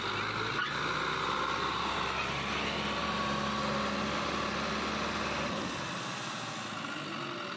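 Fiat 640 tractor's diesel engine running hard under load, pulling a trolley loaded with sugarcane and blowing black smoke; it eases off about six seconds in.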